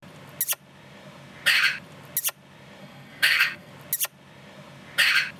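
Dog barking in an even, repeating loop, one bark about every second and three quarters, with a short sharp double snap between barks, over a low steady background hiss.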